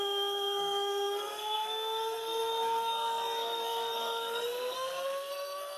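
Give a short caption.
Home-built Tesla-style air turbine with lexan blades spinning at high speed on compressed air: a steady high whine with several overtones that sags a little, holds.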